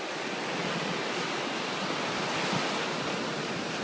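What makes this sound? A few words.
ocean surf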